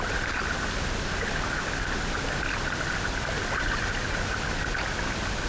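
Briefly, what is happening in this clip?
Inflatable kayak being paddled on calm water: quiet paddle strokes and drips over a faint, steady high chirping.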